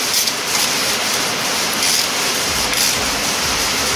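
Steady background hiss with a few faint light clicks as a small ratchet is fitted to the brake rotor's Torx retaining screw; a low hum comes in about two-thirds of the way through.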